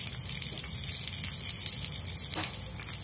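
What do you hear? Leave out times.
Food sizzling in a hot kadai over a wood-twig fire, with scattered sharp metal clinks and knocks of a spatula against the pan.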